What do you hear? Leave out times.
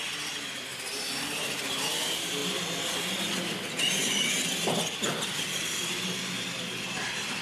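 Radio-controlled monster trucks racing on a concrete floor: their motors and gearboxes whine, rising and falling with the throttle, over tyre noise.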